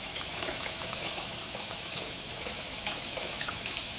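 Balls of food frying in hot oil: a faint steady sizzle with scattered small crackles.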